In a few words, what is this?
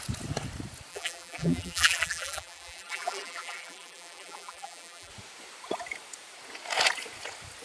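water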